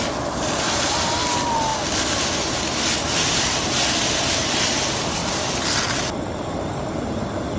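Thin plastic bag crinkling and rustling as dry rice is shaken out of it into a pot of tomato sauce, over a steady hiss. The rustling and hiss stop abruptly about two-thirds of the way through, leaving a quieter steady background.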